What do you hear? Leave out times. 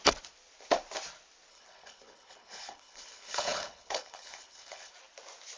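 Books being handled and rearranged on a shelf: scattered knocks and rustles of covers.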